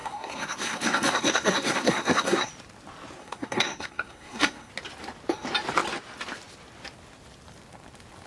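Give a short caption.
Axe blade scraped hard along a ferrocerium rod, striking sparks into lichen tinder.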